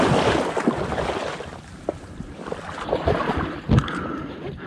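Marsh water sloshing and tule stalks rustling and snapping as someone moves through the reeds in the water, with a short duck-like quack right at the end.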